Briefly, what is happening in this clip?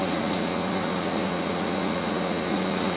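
Steady electrical hum with a constant low tone, and a few faint light taps and scratches of a dog's claws pawing on a tile floor.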